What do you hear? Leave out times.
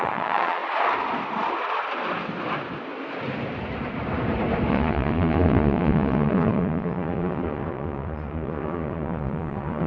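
Aircraft engine roar as a plane flies past, a loud continuous rumble that swells and eases several times.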